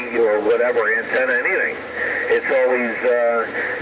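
A voice coming through a two-way radio's speaker, thin and narrow in tone with a steady hiss of static under it.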